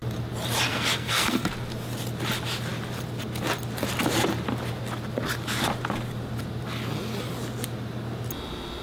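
A backpack being packed with painting gear: a plastic panel-carrier box and other items handled and pushed in, giving irregular rustling, scraping and knocks.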